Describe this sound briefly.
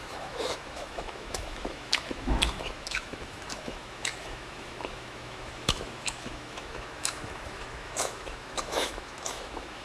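Close-up chewing and wet mouth smacks of a person eating tender beef stew with rice by hand, a steady, irregular run of small sticky clicks and smacks.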